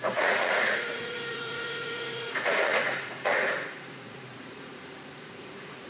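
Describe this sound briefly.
Hydraulics of an electric Caterpillar EP25KPAC forklift being worked from the seat: the pump motor runs in short spells with a steady whine, broken by about five loud, noisy surges.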